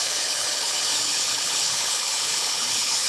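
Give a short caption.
Three-spindle CNC wood router running: a steady, loud whirring hiss.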